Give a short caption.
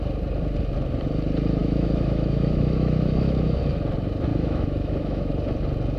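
KTM 530 EXC's single-cylinder four-stroke engine under way on a rough gravel track, its note rising and falling with the throttle, with stones clattering under the tyres.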